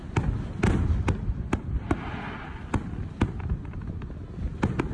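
Aerial firework shells bursting in a display: a run of sharp bangs, several close together at first, then more spaced out, over a constant low rumble of echoing reports.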